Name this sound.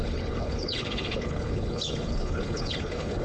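birds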